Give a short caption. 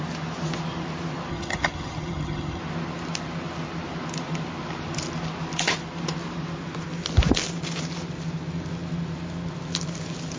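Handling noises from a VHS tape in its sleeve being turned over by hand.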